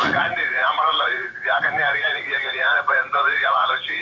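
Speech heard over a telephone line: a recorded phone conversation, the voice thin and cut off above the telephone band.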